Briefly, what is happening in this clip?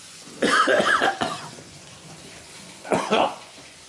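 A man coughing into a napkin, set off by the burn of ghost chili–infused honey.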